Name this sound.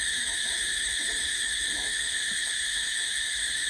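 insects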